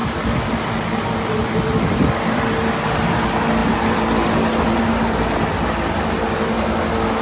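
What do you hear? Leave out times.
Steady mechanical hum over outdoor street noise, with no clear events standing out.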